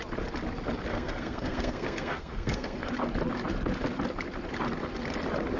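Giant Trance 27.5 full-suspension mountain bike riding a rough, rocky dirt trail: tyres rolling over dirt and rock with many sharp knocks and rattles from the bike, over a steady low rumble of wind on the microphone.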